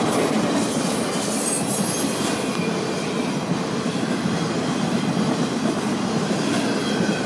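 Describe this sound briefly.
Freight cars of a long intermodal train, double-stack containers and highway trailers on flatcars, rolling steadily past: a continuous heavy rumble of wheels on rail.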